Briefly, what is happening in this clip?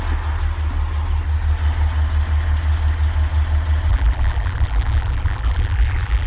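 Military cargo truck's diesel engine running steadily, heard from inside the cab as a low, evenly pulsing rumble.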